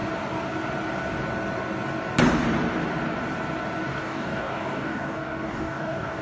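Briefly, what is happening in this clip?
Magnesium oxide board production line machinery running with a steady hum carrying several fixed tones.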